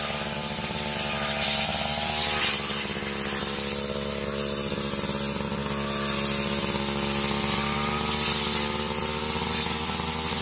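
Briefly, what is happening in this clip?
Backpack brush cutter's small petrol engine running steadily at cutting speed, its pitch wavering slightly up and down as the head swings through dense weeds.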